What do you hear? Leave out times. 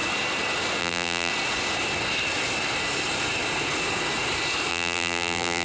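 Boeing 727-200's three Pratt & Whitney JT8D turbofan engines at taxi power: a loud, steady jet rush with a high whine over it.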